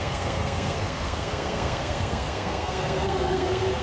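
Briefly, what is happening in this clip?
Steady low rumble of passing vehicles in a city street, with no single event standing out.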